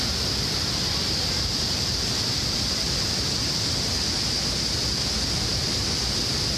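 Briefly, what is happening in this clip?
Niagara's Bridal Veil Falls close by.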